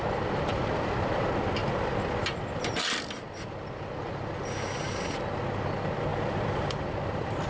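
Cordless impact driver on the bearing-holder nuts of a hay rake: two short bursts of the tool about two and a half and four and a half seconds in, the second with a high whine. A few light metal clicks are heard over a steady low rumble.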